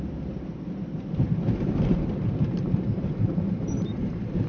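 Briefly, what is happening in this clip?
Car driving along a road, heard from inside the cabin: a steady low rumble of engine and tyres.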